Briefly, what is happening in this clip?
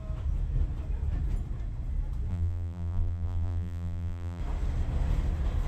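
Kominato Railway KiHa 200 diesel railcar running at speed, heard from inside the passenger car: a steady heavy rumble of engine and wheels on rail.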